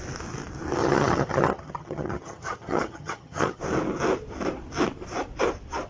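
Rhythmic scratching or rubbing, with a rough stretch and then short quick strokes at about three a second.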